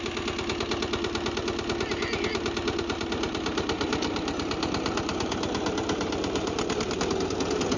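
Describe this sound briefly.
VST Shakti 130-DI power tiller's single-cylinder diesel engine running with a steady, rhythmic firing beat, on a test run after a broken clutch pinion was replaced.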